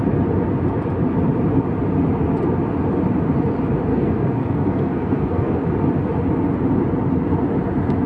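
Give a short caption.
Steady cabin noise of a jet airliner in cruise flight: an even, low rush of engine and airflow noise.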